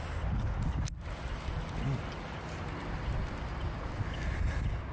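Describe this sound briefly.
Wind buffeting the microphone.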